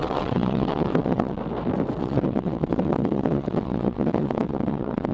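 Falcon 9 first stage's nine Merlin 1D engines firing in ascent, heard through the rocket's onboard camera microphone: a steady, dense rumble and rush of engine noise and airflow, shot through with fast crackle.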